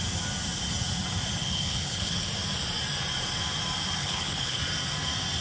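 Glycol fill rig's pump running steadily, pushing propylene glycol through the open snowmelt loops with a constant hum and rushing hiss, while air is bled out of the loops.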